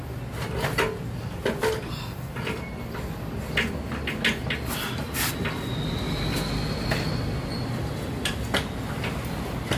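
Irregular metallic clunks, knocks and rattles of a Kia Avila's rack-and-pinion steering rack being worked loose and pulled out by hand from under the car, over a steady low hum.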